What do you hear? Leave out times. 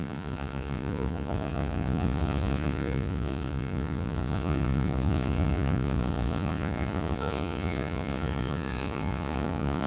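Mixed freight train rolling past close by.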